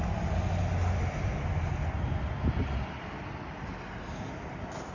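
Highway traffic noise: a steady rush of passing vehicles, with a heavier low rumble that fades about three seconds in.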